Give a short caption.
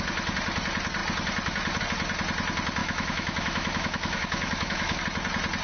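Small single-cylinder water-cooled diesel engine running steadily while driving a generator head, a continuous fast, even firing beat.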